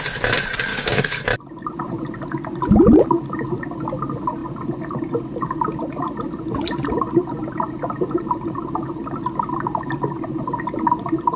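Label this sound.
water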